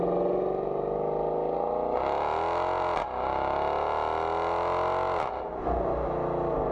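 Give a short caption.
Exhaust of a 2013 Dodge Charger R/T's Hemi V8 running through a Corsa Xtreme exhaust, heard close to the tailpipes while driving. The engine note climbs in pitch under acceleration and drops sharply, over and over, as at gear changes.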